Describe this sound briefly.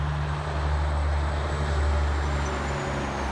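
Steady highway traffic noise from passing cars and trucks.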